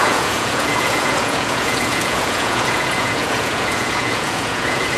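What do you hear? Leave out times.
Chicken deep-frying in hot oil: a steady crackling sizzle.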